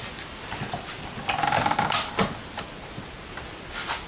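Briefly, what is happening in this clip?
Clicks and taps as a part of an O gauge model locomotive's body is slotted into place.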